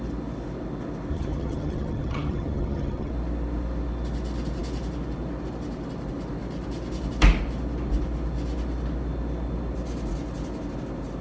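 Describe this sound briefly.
Marker tip scratching and rubbing on paper as wing areas are coloured in, in short faint stretches of strokes. A few light knocks come through.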